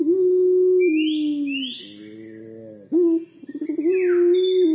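Young puter pelung, a domestic ringneck dove, cooing twice while practising its long call: each coo opens with a quick stuttering rattle and runs into a long held note that slides down at the end. Small birds chirp with quick sweeping notes over it.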